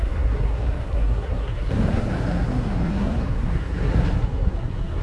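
2019 Harley-Davidson Heritage Softail's Milwaukee-Eight V-twin engine running on the road, with wind rush on the rider's microphone. About one and a half seconds in, the engine note climbs steadily for about a second and a half as the bike accelerates.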